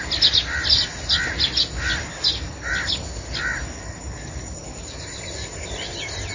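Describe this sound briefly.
Steady high-pitched insect buzz, with small birds chirping in fast runs of short notes over it for most of the stretch.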